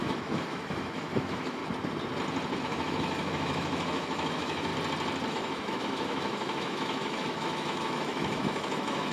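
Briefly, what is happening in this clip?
Whirling-of-shaft lab rig running: an electric motor spins a thin shaft held between chucks, giving a steady mechanical hum with a faint whine and rattle and a few sharp clicks. It grows slowly louder as the shaft speeds up toward its critical (whirling) speed, where it vibrates violently.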